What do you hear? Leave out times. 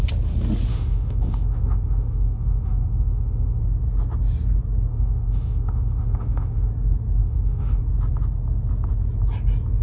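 Steady low rumble of a semi truck's idling diesel, heard from inside the sleeper cab, with faint pen scratches and paper rustles on the table.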